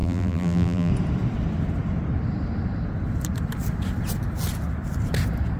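Steady low outdoor rumble; from about three seconds in, a run of short, crisp rustling clicks.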